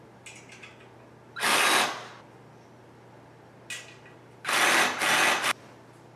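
Cordless drill with a hex bit driving bolts into a metal bed-frame joint in short bursts: one about one and a half seconds in, then two more back to back near five seconds. Faint clicks of the metal parts come between the bursts.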